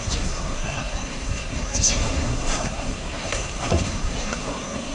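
House sparrows giving a few faint, short chirps while they squabble over food, with a low background rumble.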